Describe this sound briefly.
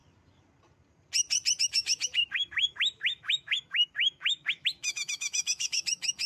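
Cucak ijo (green leafbird) singing in four loud bursts of fast, rapid-fire phrases.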